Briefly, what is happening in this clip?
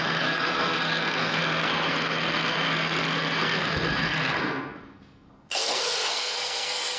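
Cordless hammer drills in drilling mode boring half-inch holes into a wooden 4x4, the motors running steadily under load as the bits chew through the wood.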